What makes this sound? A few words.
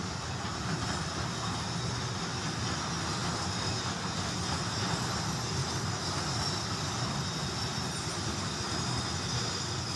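freight train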